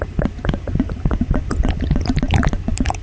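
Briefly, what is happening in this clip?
Wet mouth sounds right up against a microphone: quick, irregular runs of soft clicks and smacks from the lips and tongue.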